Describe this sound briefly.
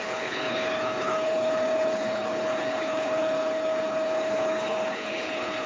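Shark Navigator NV201 upright vacuum cleaner running on carpet.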